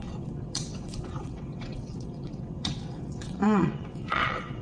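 Close-miked chewing of a mouthful of rice, beans and stewed beef: soft, wet mouth sounds with scattered clicks. A short hum of the voice comes about three and a half seconds in, followed by a sharp click.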